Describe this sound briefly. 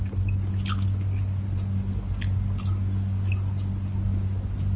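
Close-up sounds of a person chewing a mouthful of rice and fried fish: scattered soft clicks and smacks of the mouth, over a steady low hum.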